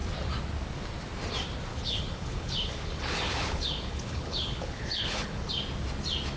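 A bird calling repeatedly: a short falling chirp about twice a second, starting about a second in, over a low background rumble. A dog snuffles at the ground once, about two and a half seconds in.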